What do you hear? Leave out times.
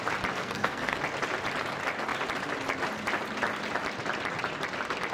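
Audience applauding.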